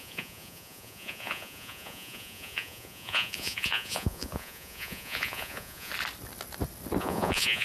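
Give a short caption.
A cat eating: quiet crunching and small clicks of chewing and nosing at food, broken by a few sharp knocks.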